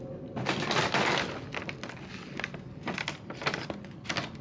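Plastic popcorn bag crinkling as it is handled, in bursts: a long, loud rustle about half a second in, then several shorter ones in the second half.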